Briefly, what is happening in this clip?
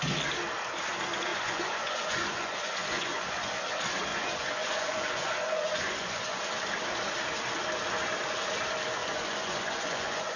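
Electric Eel Model C drain-cleaning machine running, its steel cable spinning and rattling inside the drain line at the stack base.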